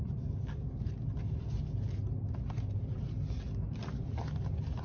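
Paper banknotes being handled and tucked into a budget binder: soft, scattered rustles and crinkles of the bills.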